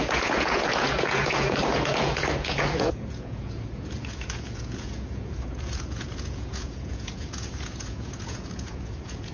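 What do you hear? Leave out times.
3x3 speedcubes being turned rapidly.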